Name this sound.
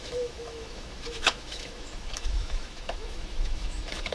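dove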